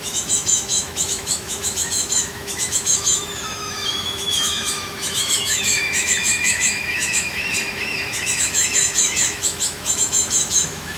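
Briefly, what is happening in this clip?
Birds chirping and singing, several overlapping calls throughout, over a faint steady low hum.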